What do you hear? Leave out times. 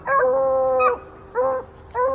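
Beagles baying on a rabbit's trail.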